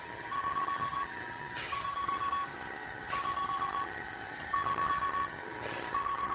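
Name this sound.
warning beeper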